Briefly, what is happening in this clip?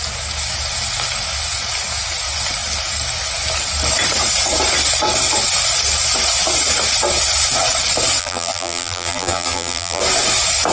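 Chopped onion, green chillies, carrot and beans sizzling in hot oil in a non-stick kadai, stirred with a spatula that scrapes and taps against the pan now and then.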